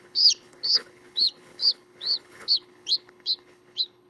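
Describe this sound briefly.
Newly hatched chicken chick peeping over and over.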